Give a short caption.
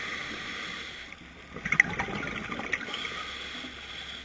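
Scuba diver's regulator breathing, heard muffled through an underwater camera housing.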